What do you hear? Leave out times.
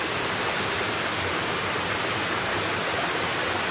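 Rainforest creek rushing over rocks in small cascades: a steady, even rush of water.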